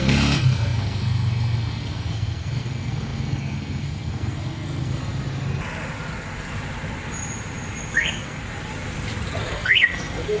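Steady low rumble of road traffic, heavier in the first half, with three short high chirps that sweep upward, spaced over the last few seconds.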